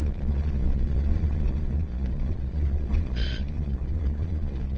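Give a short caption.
Steady, loud low rumble of road travel, with wind and engine noise from a moving vehicle.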